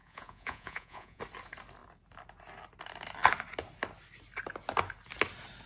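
Cardboard packaging and paper inserts being handled: rustling with scattered short taps and scrapes as a small white box is opened, the loudest about three seconds in.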